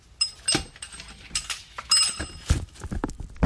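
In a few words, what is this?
hand tools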